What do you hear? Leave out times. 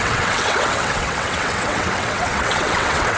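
Small sea waves lapping and splashing in the shallows: a steady wash of water with frequent small splashes as the ripples break.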